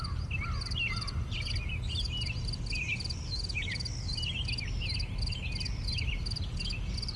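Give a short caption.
Many songbirds chirping and singing at once, with short, quick calls overlapping.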